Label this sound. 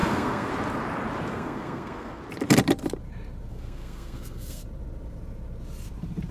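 car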